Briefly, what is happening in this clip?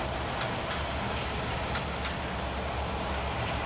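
A diesel-hauled freight train passing: the locomotives' low engine rumble moves off while a long string of freight cars rolls by, steel wheels running on the rails.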